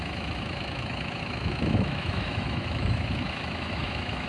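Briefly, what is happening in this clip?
Diesel engines of garbage trucks running as they drive past and turn in.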